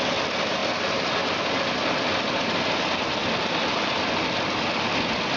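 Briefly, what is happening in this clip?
A tractor engine running steadily under load, pulling a New Holland 658 round baler whose pickup and rollers are taking in hay, heard as a dense, unbroken rush of mechanical noise.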